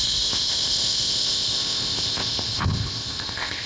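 A pocket knife working at a Rhino Hitch's removable ball mount: faint metal clicks, then one loud clunk near the end. A steady chorus of insects runs underneath.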